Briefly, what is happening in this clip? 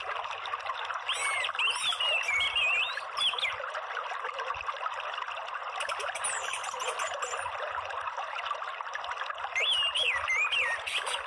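Orange-headed thrush (anis merah) singing in bouts of quick, varied high phrases.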